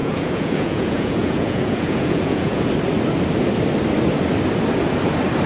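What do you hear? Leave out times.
Ocean surf washing steadily onto a sandy beach, a continuous low rushing that swells and eases slowly.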